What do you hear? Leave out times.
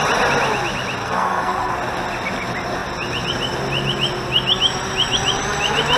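Volantex Atomic RC race boat's electric motor and drive whining out on the water.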